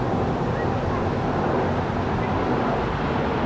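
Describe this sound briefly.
The two GE90-115B turbofan engines of a Boeing 777-300ER airliner flying overhead.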